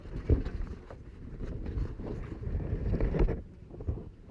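Wind rumbling and buffeting on the microphone, uneven and strongest around three seconds in, with a sharp knock about half a second in.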